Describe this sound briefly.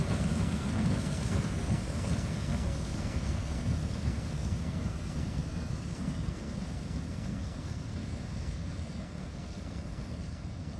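Heritage train passing close by and drawing away.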